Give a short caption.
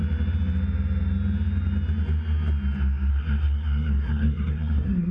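A small engine running steadily at high speed with a pulsing drone and a higher whine.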